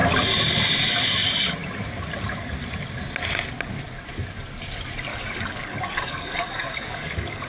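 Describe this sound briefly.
Scuba diver's regulator breathing heard underwater.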